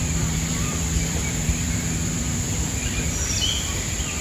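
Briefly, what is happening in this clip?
Outdoor ambience.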